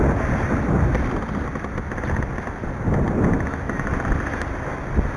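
Wind rumbling on the microphone and sea water rushing and splashing along the hull of a racing yacht under sail in rough water, with one sharp thump near the end.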